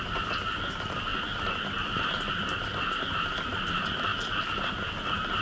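Dense chorus of many frogs calling after rain, a steady, unbroken wall of high calls, with a few faint ticks over it.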